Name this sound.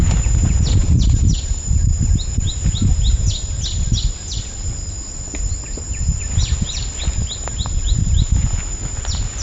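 elephant feeding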